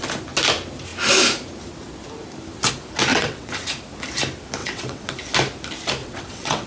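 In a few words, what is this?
playing cards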